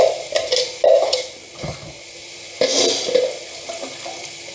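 Diced potatoes and vegetables sizzling in a frying pan while a utensil scrapes and stirs them: several short scraping strokes in the first second and a half, then a louder hiss about three seconds in.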